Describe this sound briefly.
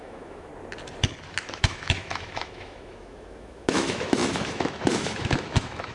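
Aerial fireworks going off.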